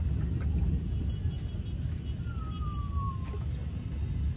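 Steady low rumble of wind buffeting the microphone on a moving motorboat, with a short falling whistle-like tone about halfway through.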